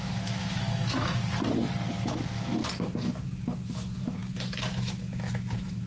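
Short plastic clicks and light knocks as a Blitzer Beetle RC buggy's plastic chassis and parts are handled and turned over on a workbench, most of them in the first half, over a steady low hum.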